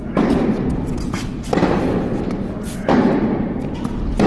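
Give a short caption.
A tennis rally.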